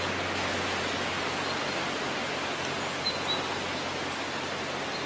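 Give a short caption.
Wind rustling through tree leaves: a steady hiss that slowly grows fainter.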